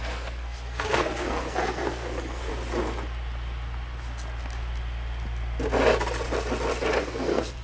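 Snow crunching and scraping underfoot in two stretches of about two seconds each, the first about half a second in and the second about five and a half seconds in, over a steady low hum.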